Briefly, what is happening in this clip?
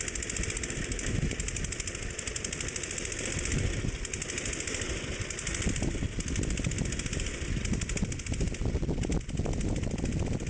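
Trusty walking tractor's 5.5 hp JAP 5 single-cylinder petrol engine running steadily under ploughing load, its firing heard as a rapid, even beat.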